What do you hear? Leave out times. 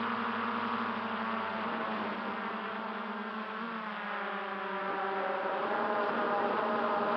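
MJX Bugs 3 quadcopter's brushless motors and propellers whirring in flight, a steady multi-tone whine whose pitch shifts up and down several times as the throttle changes.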